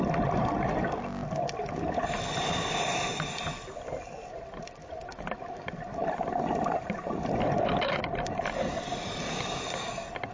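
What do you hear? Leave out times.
Scuba regulator breathing heard underwater.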